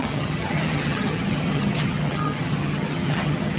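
Steady low rumble of road traffic from the street beside the stall. A single sharp knock sounds just after the start.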